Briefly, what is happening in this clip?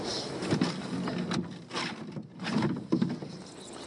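Wind on the microphone and water lapping around a small metal dinghy while a lobster pot rope is hauled in hand over hand, with occasional knocks and taps on the hull.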